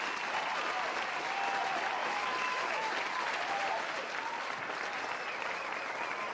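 A crowd applauding and cheering, with voices calling out over the clapping; it cuts off abruptly near the end.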